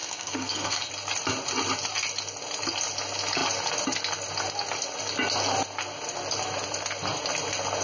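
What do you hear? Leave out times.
An egg frying in oil in a nonstick frying pan, sizzling steadily with many small crackles and pops of spattering fat.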